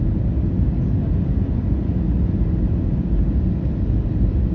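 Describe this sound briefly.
Steady low rumble of an Airbus A320's jet engines and rushing air, heard from inside the passenger cabin during the approach to landing.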